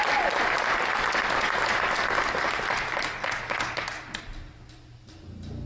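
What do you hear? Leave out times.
Audience applauding.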